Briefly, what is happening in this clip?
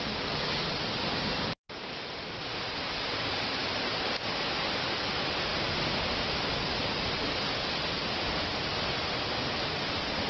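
Steady roar of sea water surging and churning in a rock-walled sinkhole open to the ocean.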